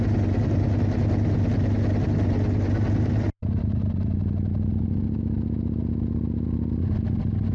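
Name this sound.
motorcycle engine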